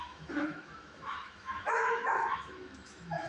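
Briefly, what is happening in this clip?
Dogs in a shelter kennel barking, yipping and whining in repeated short bursts.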